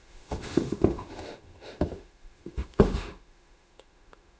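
Packaging being handled in a cardboard box as small parts are taken out: a rustle and then a few sharp knocks, the loudest about three seconds in.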